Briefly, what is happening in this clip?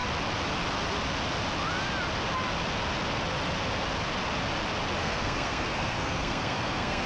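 Dam spillway discharging: a torrent of water plunging and churning into the river below, heard as a loud, steady rush.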